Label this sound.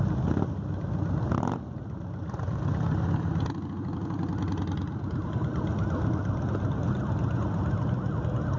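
siren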